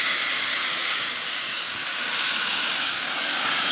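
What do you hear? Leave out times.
Rail noise building steadily louder.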